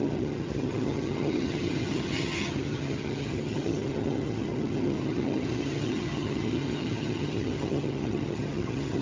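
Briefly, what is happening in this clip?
Passenger coaches of an arriving train rolling past, their wheels making a steady rumble on the rails.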